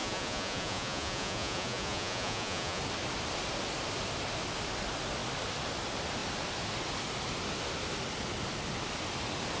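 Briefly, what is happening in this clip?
Fast mountain stream rushing over rocks in white-water rapids: a loud, steady rushing of water.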